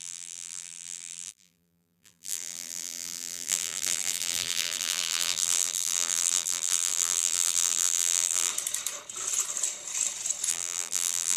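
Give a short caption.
Battery-powered plastic Thomas & Friends toy engines running, their small motors whining and plastic gears clattering as they push against each other on plastic track.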